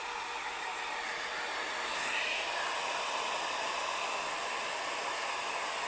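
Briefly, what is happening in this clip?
Handheld hair dryer blowing steadily while drying a wet cat's fur.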